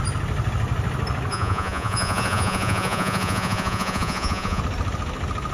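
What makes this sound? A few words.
vehicle engine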